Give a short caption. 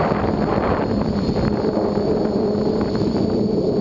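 Quadcopter's electric motors and propellers buzzing steadily, heard from its onboard camera with wind rushing over the microphone.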